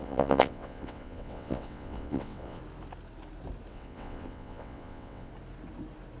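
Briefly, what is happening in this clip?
Volkswagen Touareg engine running steadily at low revs off-road.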